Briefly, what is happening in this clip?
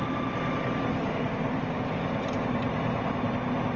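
CLAAS combine harvester running, heard up close at the side of the machine by its belt drives: a loud, steady mechanical drone with several held steady tones and no change in speed.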